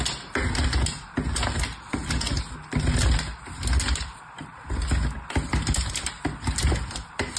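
Soap being grated on a metal box grater: repeated scraping strokes, roughly one a second, with sharp little clicks as the pieces come off.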